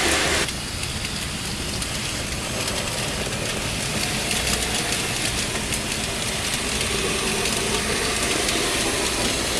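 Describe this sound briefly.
Model trains running on the layout's track: a steady hissing rattle of small metal wheels on rail with a motor whirr underneath.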